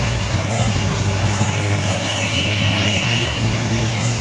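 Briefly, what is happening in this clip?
Outdoor backyard ambience.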